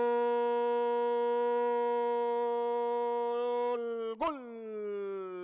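A football commentator's long, drawn-out 'gol' cry, held very loud on one steady pitch for about four seconds, then breaking briefly and sliding down in pitch as the call trails off.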